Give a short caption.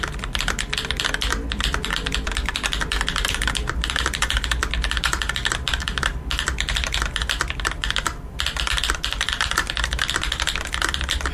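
Steady fast typing on a custom mechanical keyboard: Blaecks switches lubed with 205g0, mounted in a thick aluminium plate in a top-mount case, under GMK doubleshot ABS keycaps. Dense key clicks with a few brief pauses.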